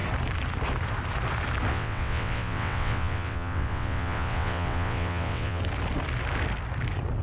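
Heavy wind buffeting on an action camera's microphone while flying a parachute canopy at speed: a loud, continuous rush with a deep rumble, its hiss thinning a little near the end as the canopy nears the ground.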